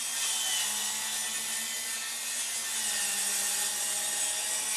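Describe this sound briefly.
Milwaukee M18 FUEL 8-1/4-inch cordless table saw ripping long boards lengthwise.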